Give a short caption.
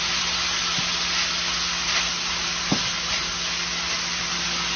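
Ground meat and chopped onion sizzling in a stainless-steel skillet as they are stirred with a wooden spoon.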